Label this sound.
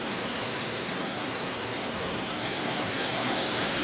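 waterfall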